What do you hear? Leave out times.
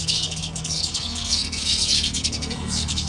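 Many small birds chirping rapidly and continuously in a dense chorus, with a low steady hum underneath.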